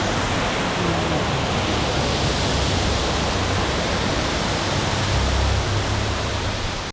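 Waterfall rushing as a loud, steady roar with a deep rumble underneath. It cuts off abruptly just before the end.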